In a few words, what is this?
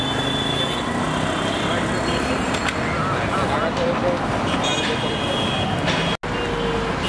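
car horn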